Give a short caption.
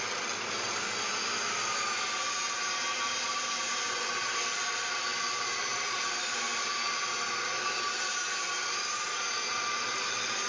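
Angle grinder cutting into metal: a steady high whine over the hiss of the disc on steel.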